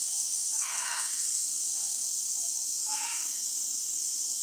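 Loud, steady, high-pitched hiss of a summer cicada chorus, with brief faint voice-like sounds twice over it.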